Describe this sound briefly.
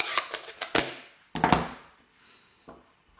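Plastic Stampin' Pad ink pad and clear acrylic stamp block handled on a tabletop.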